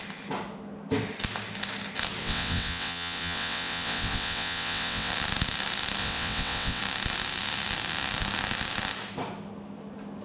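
Welding arc crackling as steel is welded on a Land Rover Series chassis dumb iron. A short burst stops about half a second in, then a long steady run stops near the end, leaving a low steady hum.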